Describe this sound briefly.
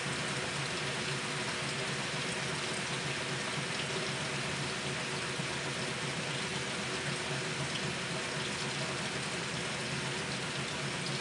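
1963 Frigidaire Custom Imperial washer spinning its basket: a steady motor hum with water rushing through the tub.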